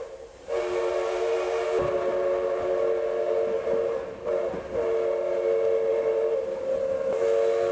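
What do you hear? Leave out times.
Steam locomotive's chime whistle blowing a chord of several notes at once.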